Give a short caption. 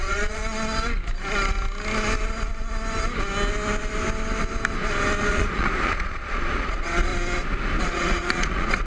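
Kawasaki KX65 two-stroke single-cylinder dirt bike engine being ridden, revving up and down repeatedly with its pitch climbing and dropping through the gears. Wind buffeting and knocks on the bike-mounted microphone sound throughout.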